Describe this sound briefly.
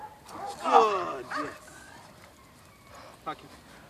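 Dog vocalizing in short, irregular bursts while gripping a padded bite suit during bite-work training.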